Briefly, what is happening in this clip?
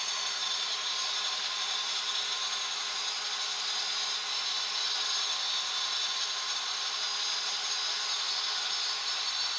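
Handheld electric marble cutter with a water-fed diamond blade cutting through granite. It runs steadily throughout with a high-pitched whine.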